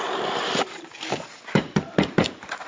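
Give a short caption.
A cardboard trading-card box being opened by hand.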